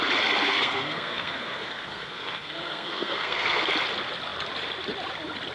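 Shallow seawater washing and trickling over pebbles at the shoreline: a steady rushing that swells a little louder about half a second in and again around four seconds.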